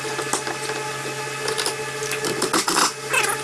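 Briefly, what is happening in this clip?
Scattered light metallic clicks and clinks of hand tools working on a partly disassembled Bosch CP4 diesel injection pump, over a steady hum.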